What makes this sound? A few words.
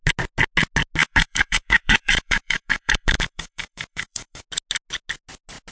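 clicking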